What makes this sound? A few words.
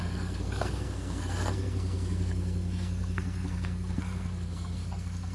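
vehicle engine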